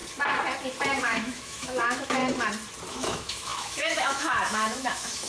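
Hands scrubbing a raw duck with tapioca starch in a metal bowl in a kitchen sink: wet rubbing and splashing, with a few knocks against the bowl.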